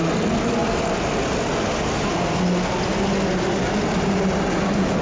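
Vintage tinplate model trains running on three-rail track: a steady running noise with a faint wavering hum. Underneath is the constant background noise of an exhibition hall.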